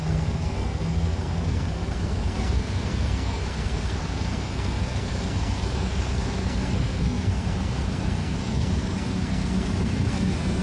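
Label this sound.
van engine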